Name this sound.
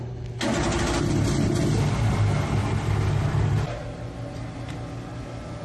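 water pump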